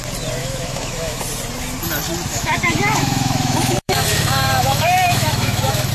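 Women's voices talking and calling out over a steady low hum, with a brief dropout about three and a half seconds in.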